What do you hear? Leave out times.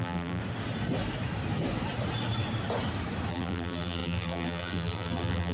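Passenger train coaches rolling slowly over points and rail joints: a steady low rumble with irregular wheel knocks and faint, high-pitched wheel squeal.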